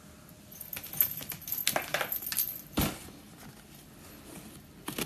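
A cat playing with a wand toy on a tile floor: a run of light clicks, taps and rustles, with one deeper knock about two and a half seconds in and two more quick clicks near the end.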